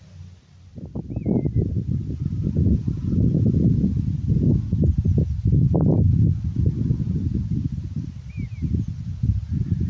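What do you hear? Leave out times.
Irregular low rumble of wind buffeting and handling noise on a phone microphone.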